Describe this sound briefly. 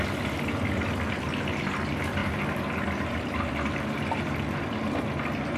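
Chicken satay skewers deep-frying in hot oil in a kadai.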